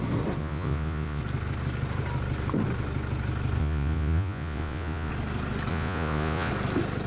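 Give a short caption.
Toyota Hilux's 3-litre 1KD turbo-diesel engine running at low speed, its revs rising and falling as the vehicle crawls over rough ground off-road.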